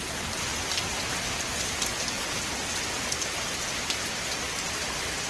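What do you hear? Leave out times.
Heavy rain pouring steadily during a thunderstorm.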